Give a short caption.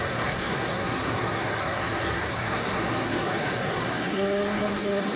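Caterpillar D4C crawler dozer's diesel engine running steadily at an even, unchanging speed.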